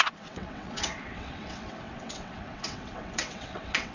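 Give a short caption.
Hand ratchet being worked on engine bolts.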